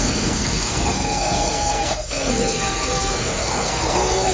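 Tap water running steadily, a constant even rush.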